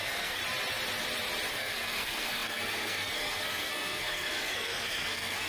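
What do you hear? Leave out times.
Band sawmill blade cutting lengthwise through a dry teak log: a steady, hissing rasp of the blade in the wood at an even level.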